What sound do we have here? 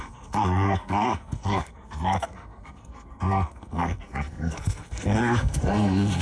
Sound effects > Animals
Malinois Dog Sounds
Malinois Belgian Shepherd dog groaning and moaning and making other sounds while picking up chunks of tree trunks. Collage from multiple iPhone 15 Pro videos. Extracted and uploaded with permission using Audacity. The Audacity Labels txt (actually tsv) for the cut points is: 0.000000 0.741723 0.741723 2.049478 2.049478 2.766893 2.766893 4.752766 4.752766 5.227438 5.227438 6.398889 6.398889 9.395465 9.395465 16.328435 16.328435 17.224671 17.224671 18.269592 18.269592 22.325488 22.325488 23.767937 23.767937 25.180635 25.180635 26.158299 Except something doesn't quite work with copying or displaying the tabs.
bark, barking, complaining, fuss, groan, grumbling, moan